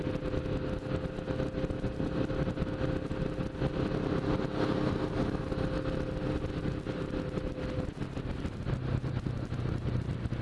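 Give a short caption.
Motorcycle engine running at a steady cruise, heard from the bike itself with wind noise over the microphone. The engine note changes pitch a few times as speed or gear changes.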